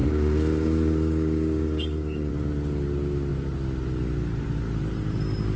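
Kawasaki 250 cc sportbike engine with an aftermarket exhaust, coming in suddenly just after the start and running at a steady idle.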